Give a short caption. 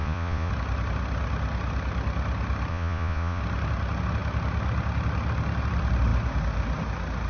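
NH Ghazi tractor's diesel engine running steadily under heavy load, driving a wheat thresher fed with damp wheat, with the thresher running alongside.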